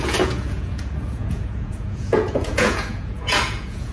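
A few short knocks and clatters, like objects being handled and set down, over a steady low hum.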